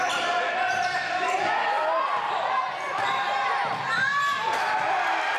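Basketball dribbled on a hardwood gym floor, with sneakers squeaking and players' voices calling out, echoing in a large hall.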